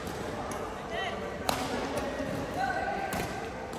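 Badminton rally in a large, echoing sports hall: sharp racket strikes on the shuttlecock, the loudest about one and a half seconds in, with short shoe squeaks on the court floor and players' voices in the background.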